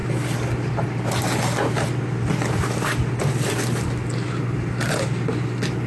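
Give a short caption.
A kitchen knife slitting the packing tape on a cardboard shipping box, with scattered scrapes and taps of the blade along the seam.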